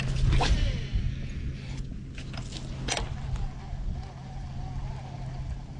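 Baitcasting reel being cranked on a lure retrieve, a steady low whir, with a few sharp clicks, the loudest about three seconds in.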